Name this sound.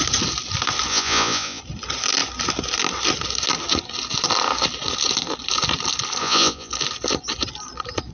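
plastic wrapping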